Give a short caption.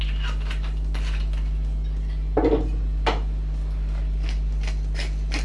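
Hand-held pepper mill grinding peppercorns.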